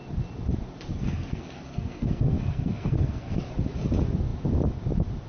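Coloured pencil rubbing back and forth on paper on a desk, a run of dull scratchy strokes about three a second, ending near the end.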